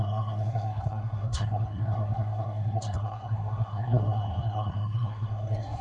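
Low steady hum of room tone with a faint thin high whine in places, a couple of brief faint clicks and one soft thump about three and a half seconds in.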